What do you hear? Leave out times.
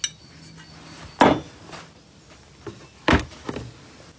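A few sharp knocks and clicks of parts set down on a workbench.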